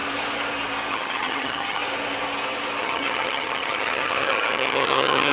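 Water running from a hose onto a pot of sand growing medium in a plastic basin, splashing steadily, over a steady mechanical hum. The splashing grows louder near the end, then cuts off suddenly.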